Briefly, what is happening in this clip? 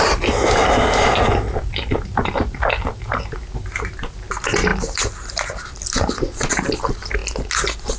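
Close-miked mouth sounds of eating creamy pasta.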